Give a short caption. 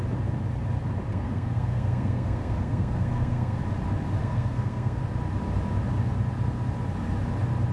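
Car ferry under way at cruising speed: its diesel engines make a steady low drone with a faint hum above it, under the rush of the churning wake.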